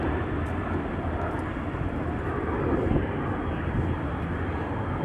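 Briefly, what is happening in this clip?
Jet engines of a Boeing 747 Shuttle Carrier Aircraft carrying a Space Shuttle, a steady rumble as it flies over.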